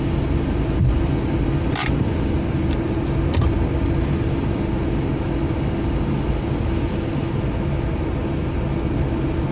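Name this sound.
jet engine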